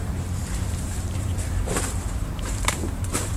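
Footsteps pushing through dry leaves and undergrowth, with a few sharp crackles of snapping twigs or debris in the second half, over a steady low rumble.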